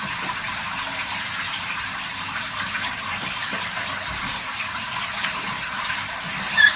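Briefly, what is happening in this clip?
Shower running: a steady hiss of falling water.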